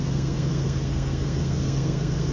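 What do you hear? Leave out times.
Helicopter in flight: a loud, steady drone of engine and rotors with a constant low hum that does not change.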